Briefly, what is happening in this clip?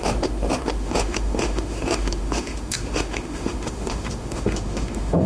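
Close-miked chewing of stuffed peppers: many sharp, irregular wet mouth clicks and smacks as the food is bitten and chewed.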